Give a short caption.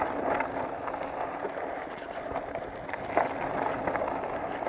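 Mountain bike descending a dirt trail: a steady rush of wind on the microphone with tyre noise.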